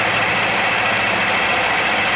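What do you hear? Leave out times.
Milling machine cutter taking a steady cut across a cast iron block, the spinning insert shearing off chips over the hum of the spindle. The home-cast iron machines cleanly, cutting as cast iron should.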